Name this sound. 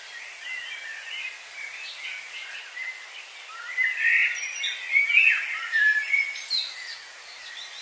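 bird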